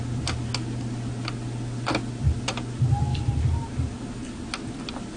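Scattered small sharp clicks and taps of a processor and fingertips against an LGA1366 CPU socket as the chip is handled and seated, over a steady low hum, with a soft low rumble of handling a little after the halfway point.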